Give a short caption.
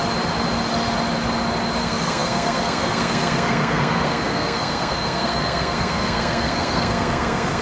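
Chikuho Electric Railway 5000-series low-floor tram running slowly in toward the platform: a steady low hum and rumble of its running gear, with no sharp events.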